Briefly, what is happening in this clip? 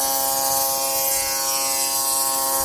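Table saw with a dado blade running and cutting a 3/4-inch-wide, 3/8-inch-deep dado across a plywood panel: a steady motor hum with a loud high hiss from the blade in the wood.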